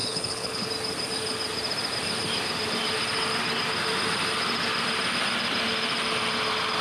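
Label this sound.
jet engine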